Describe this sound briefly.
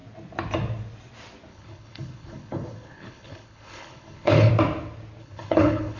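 Metal clutch cover of a Derbi engine being worked by hand onto the crankcase, turned so its water-pump gear meshes: scattered knocks and rubbing.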